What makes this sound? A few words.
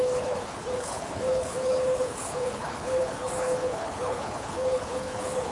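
bird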